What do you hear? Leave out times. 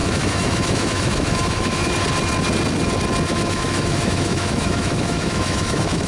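Freight train's diesel locomotives running past with a steady rumble of engines and wheels.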